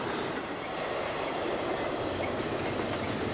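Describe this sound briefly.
Freight train rolling past close by, its steel wheels running loudly on the rails.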